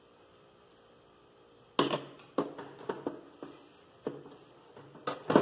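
A string of sharp knocks and clatters, starting about one and a half seconds in, as a mixing bowl is set onto a stand mixer's base and fitted under its whisk head. The mixer is not yet running.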